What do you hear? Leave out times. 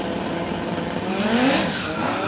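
Drag-race car engines idling at the starting line.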